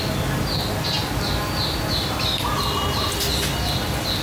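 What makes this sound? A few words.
bird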